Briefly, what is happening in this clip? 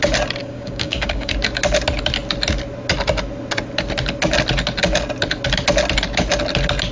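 Typing on a computer keyboard: runs of quick keystrokes with a few short pauses, over a faint steady hum.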